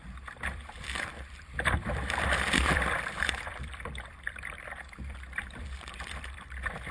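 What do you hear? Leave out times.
Kayak paddle blades dipping and splashing through choppy water, stroke after stroke, with wind buffeting the microphone as a low rumble.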